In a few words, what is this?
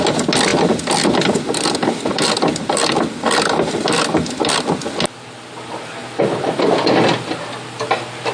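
ratchet wrench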